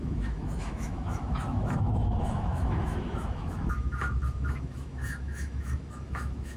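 A paintbrush dabbing and brushing white paint onto a wire mirror frame laid on newspaper: faint scratchy strokes and light taps, with a louder handling bump about two seconds in.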